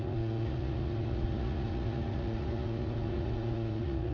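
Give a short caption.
2019 MV Agusta Brutale RC's three-cylinder engine through an SC Project titanium exhaust, ridden on the road.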